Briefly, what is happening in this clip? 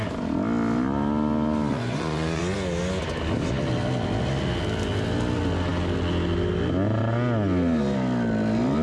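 Off-road dirt bike engine revving up and down over and over as the throttle is worked on and off.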